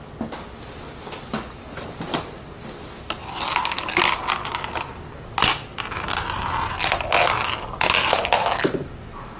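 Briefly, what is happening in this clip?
Glass marbles rolling and clattering down a zigzag run of wooden block ramps, clicking as they drop from ramp to ramp.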